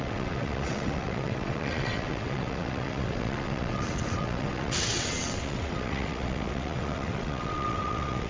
Field recording from the 6th floor garden of a financial district building.